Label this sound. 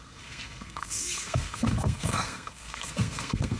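clothing rustle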